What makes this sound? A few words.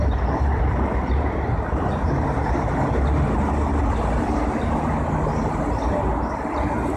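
traffic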